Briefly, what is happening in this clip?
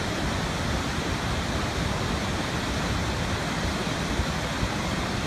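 Large waterfall: a steady, dense rush of heavily falling water.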